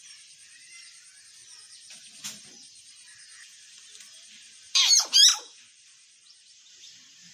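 Common hill myna giving two loud, harsh calls about five seconds in, half a second apart, over faint high chirping of other birds.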